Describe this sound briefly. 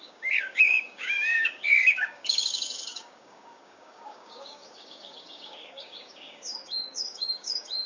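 Common blackbird singing in separate phrases with pauses between them: low fluting notes, each phrase trailing off into high, squeaky twittering.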